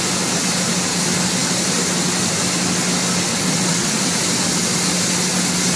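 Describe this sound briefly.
Granular product rushing steadily from an overhead load-out spout into a hopper-bottom grain trailer, over a constant machinery hum.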